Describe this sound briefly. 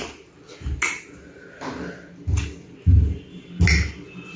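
Close-up mouth sounds of someone eating soup and starch: a series of about half a dozen sharp, wet lip smacks and clicks, with soft low thumps between them.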